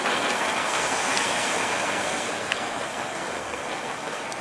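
TTC T-1 subway train rolling away on steel rails, a steady rushing wheel-on-rail noise that slowly fades as it recedes.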